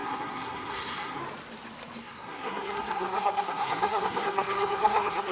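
Electric whine of an RC crawler's brushless motor (Hobbywing AXE R2 2800 kV) and gear drivetrain under throttle, a steady tone that drops away about one and a half seconds in and comes back louder about two and a half seconds in, with a few faint knocks.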